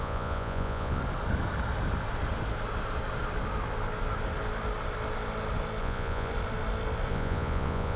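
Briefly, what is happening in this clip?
Honda Ruckus scooter's 49cc four-stroke single-cylinder engine running steadily at cruising speed, with wind rumbling on the microphone.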